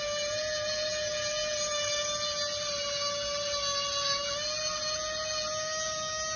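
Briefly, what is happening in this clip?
Handheld electric micro-drilling pen running steadily with a whine, its needle bit grinding through the layers of a phone's CPU chip for recovery. The pitch sags slightly.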